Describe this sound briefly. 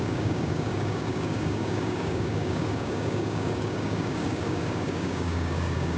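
A river tour boat's engine running steadily under way, with the rush of water and air across the boat.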